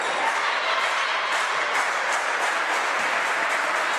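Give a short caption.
Crowd noise from spectators in a gymnasium: a steady wash of voices and cheering with many scattered claps and knocks.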